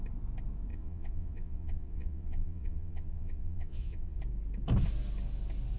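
A car idling, heard from inside its cabin: a steady low rumble with a light regular ticking about four times a second. A brief knock comes about four and a half seconds in.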